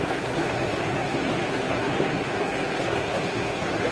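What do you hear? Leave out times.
Heavy rain falling in a steady, dense hiss.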